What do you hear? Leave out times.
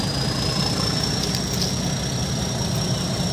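YDM-4 metre-gauge diesel locomotive running past with its coaches.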